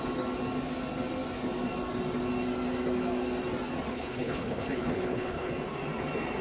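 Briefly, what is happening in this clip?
Machinery of a PE plastic pipe extrusion line running: a steady mechanical hum and whir, with faint tones that fade in and out.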